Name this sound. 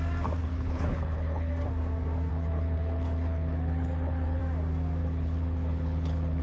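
tow truck winch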